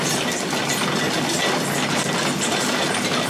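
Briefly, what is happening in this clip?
Belt-driven overhead line shafting and pulleys of an old machine shop running: a steady mechanical clatter with frequent irregular clicks and ticks.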